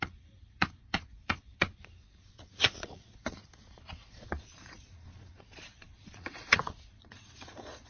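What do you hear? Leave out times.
Plastic CD jewel case being handled and closed: sharp clicks and taps throughout.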